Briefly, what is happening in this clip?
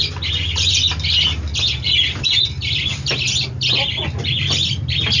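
Many caged birds squawking and chirping continuously in a dense, overlapping chorus, over a steady low hum.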